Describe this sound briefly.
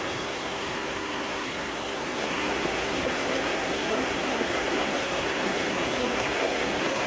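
Steady rushing and splashing of water churning into a fishing pond.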